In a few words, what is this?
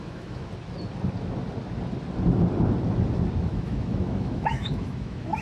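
thunder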